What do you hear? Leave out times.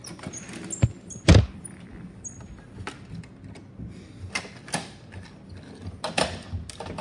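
Scattered clicks and knocks of a plastic Bruder toy garbage truck being handled and moved on a wooden floor.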